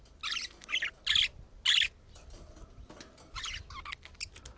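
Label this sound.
budgerigar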